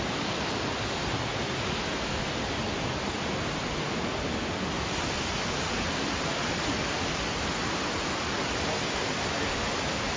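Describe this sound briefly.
Waterfall: water rushing steadily, a loud, even noise.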